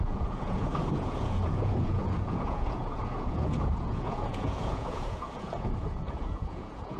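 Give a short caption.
Wind buffeting the microphone over the wash of the sea around a small boat, with a few brief knocks.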